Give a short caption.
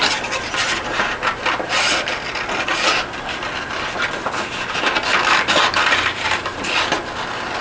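Scissors cutting through tan construction paper in a run of irregular snips, the paper rubbing and rustling as it is turned to follow the traced outline.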